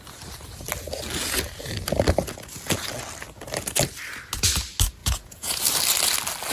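Irregular crunching and rustling of dry forest leaf litter and twigs, with a sharp crack about four seconds in.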